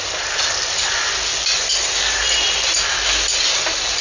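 Metal slotted spoon scraping and clinking against a stainless steel pot as cooked rice is tipped in and stirred into the coriander paste, with a handful of sharp knocks over a faint sizzle of the paste frying.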